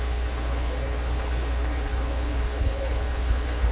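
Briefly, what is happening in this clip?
Steady electrical mains hum from the microphone and sound system, a low buzz with a ladder of higher tones.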